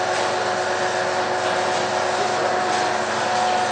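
Steady mechanical hum with a constant held tone, unbroken and without ticks.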